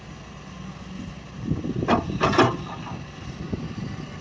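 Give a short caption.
Matador Shantui tracked excavator's diesel engine running steadily under digging load.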